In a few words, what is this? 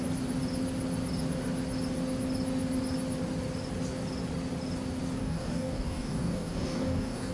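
cricket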